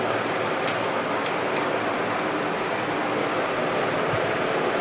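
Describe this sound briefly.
Steady rushing of aquarium water circulation, like a filter's outflow.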